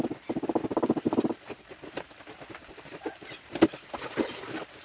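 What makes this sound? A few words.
tile rubbing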